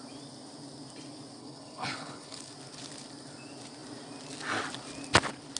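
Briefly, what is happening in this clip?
Branches knocking and leaves rustling as a man climbs a tree and grips its limbs, with several sharp knocks.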